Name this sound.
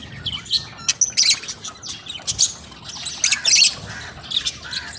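lovebird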